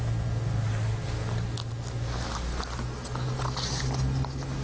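Light rustles and small clicks of a sheet of paper being handled, over a steady low hum.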